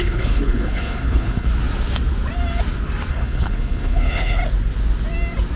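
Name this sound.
cat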